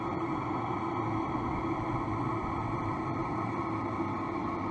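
Model steam engine and boiler of a scale steamboat running: a steady hissing rush with a few faint steady tones over it and no distinct strokes.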